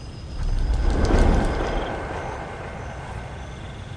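A deep low rumble that swells to a peak about one and a half seconds in and then fades away, with faint high-pitched tones and short, evenly spaced beeps running over it afterwards.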